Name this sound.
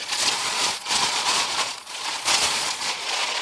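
plastic bag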